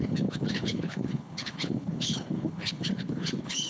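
A flock of waterbirds calling together: gulls giving many short, sharp squawks and geese honking, with one clear rising-and-falling gull cry near the end.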